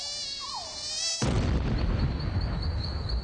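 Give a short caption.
Mosquito whining steadily, its buzz wavering, over intermittent chirping of night insects.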